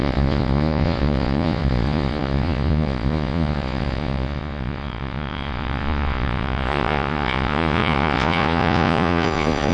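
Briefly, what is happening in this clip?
Metro trains running past at track level. First one train rolls by.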